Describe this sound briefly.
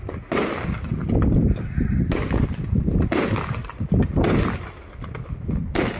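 Aerial fireworks shells bursting.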